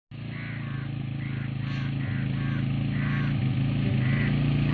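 A vehicle engine running steadily, starting about a third of a second in and growing slowly louder, with short high chirps recurring over it.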